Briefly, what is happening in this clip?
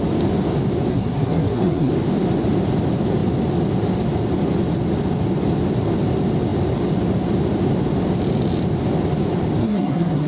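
Steady cabin noise of an airliner in flight, heard inside the cabin: a constant low rumble of engines and rushing air that does not change.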